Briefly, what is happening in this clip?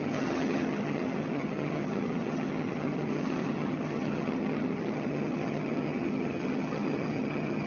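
Metro train arriving at an underground station: wheels running on the rails with a few clacks at the rail joints and a steady high-pitched squeal.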